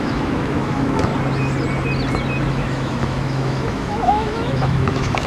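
Open-air ambience at a football pitch: a steady low hum with faint high chirps. A single wavering call, like a distant shout, comes about four seconds in.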